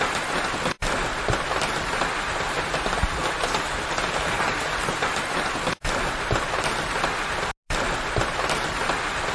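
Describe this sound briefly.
Steady rain, a dense, even patter.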